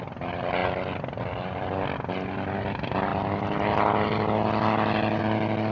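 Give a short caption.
A Sopwith Camel's original 160 hp Gnome rotary engine drives the biplane's propeller in flight. Its note holds steady.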